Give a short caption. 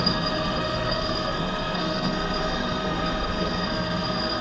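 Bell 206B3 JetRanger helicopter running, heard from inside the cabin: a steady, high turbine whine over the rotor's rumble.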